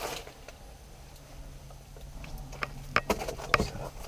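A few light, sharp clicks over a steady low hum, with a short rustle at the start.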